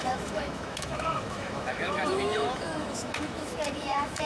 Cais da Estiva, Porto, Portugal - Cais da Estiva, Porto, turistas
Turistas no Cais da Estiva, Ribeira, Portugal. Mapa Sonoro do rio Douro. Singing in Ribeira, Porto. Douro River Sound Map
28 August 2011